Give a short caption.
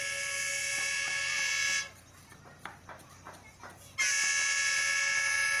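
Approaching diesel locomotive sounding its air horn in two long, steady blasts.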